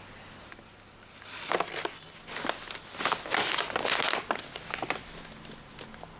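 Brown paper bag crinkling and rustling as a cat moves inside it, in a run of crackly bursts from about a second in, loudest in the middle, then dying away.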